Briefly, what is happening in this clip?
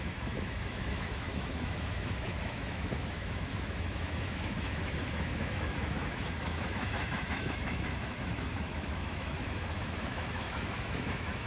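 Freight train of open-top gondola cars rolling past: a steady, loud rumble of steel wheels on rail.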